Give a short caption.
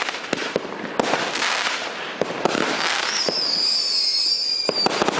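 Miracle Fireworks 'Hooligan' 18-shot fireworks cake firing: a rapid, continuous run of shots and bursts with dense crackling, going on for nearly half a minute.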